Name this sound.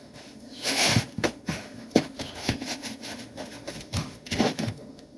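dry rub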